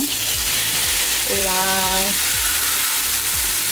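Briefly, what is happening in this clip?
Masala-marinated fish steaks sizzling in butter and a little oil on a hot flat nonstick pan. The steady sizzle starts as the slices go into the fat.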